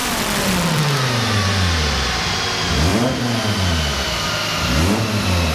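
Turbocharged VW 07K 2.5-litre five-cylinder in a Porsche 944 at the end of a chassis-dyno power run: it runs at high revs for under a second, then the throttle closes and the revs fall away steadily. Two short rises in revs follow, about three and five seconds in, with a faint high whine slowly sinking underneath.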